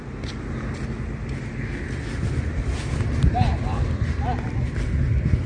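Heavy cargo truck's diesel engine running with a low rumble as the truck drives slowly past.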